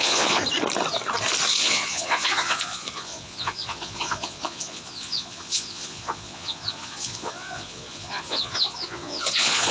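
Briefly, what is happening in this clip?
A flock of native chickens clucking while pecking at scattered feed, with irregular short taps and scratching on the gravel.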